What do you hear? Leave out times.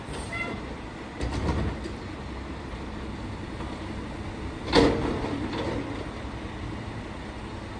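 Mack garbage truck's diesel engine running as the truck drives up and pulls to a stop.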